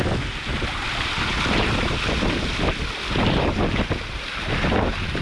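Strong mountain wind blowing hard against the microphone, a loud buffeting rush that swells and dips in gusts.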